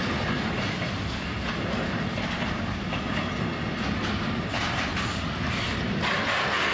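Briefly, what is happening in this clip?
Loaded container freight train passing close by, its Sggmrs wagons' wheels rolling over the rails with a loud steady rumble and clatter.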